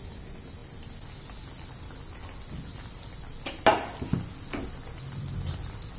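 Kothimbir vadi (coriander and gram-flour cakes) shallow-frying in oil, a faint steady sizzle, with a few sharp knocks about three and a half seconds in.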